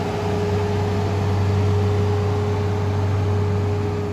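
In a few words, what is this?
boom lift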